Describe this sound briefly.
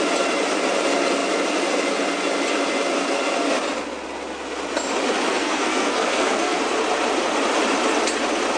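Heavy construction machinery running steadily: the diesel engine drone of a boom lift and crane at work, with a few steady tones in it.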